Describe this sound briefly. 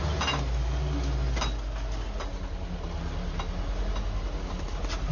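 Tracked vehicle's engine running under load while driving over rough forest ground, heard from inside its cab.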